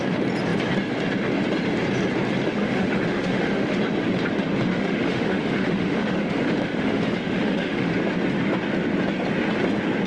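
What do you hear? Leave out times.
Long rake of steel mineral wagons in a freight train rolling past close by, their wheels clattering steadily over the rail joints.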